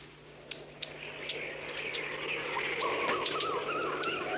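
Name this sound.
bird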